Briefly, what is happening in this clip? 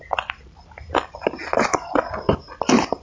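Close-up chewing of fried fish and rice eaten by hand: a quick, irregular series of short wet mouth clicks and smacks.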